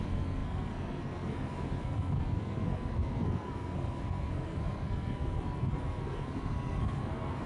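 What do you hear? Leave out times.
Boeing 777-300ER's twin GE90 turbofans at takeoff thrust: a steady engine whine over a low rumble during the takeoff roll.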